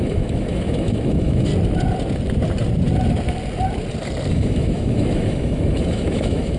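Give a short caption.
Downhill mountain bike ridden fast over loose shale and dust, heard from a helmet camera: a dense rumble of tyres grinding over stones, with wind buffeting the microphone.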